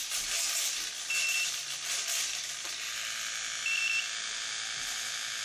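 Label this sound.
transmitter beeper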